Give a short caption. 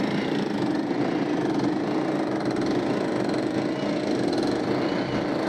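Electric demolition hammer with a chisel bit breaking into a brick-and-plaster wall, running continuously at full power.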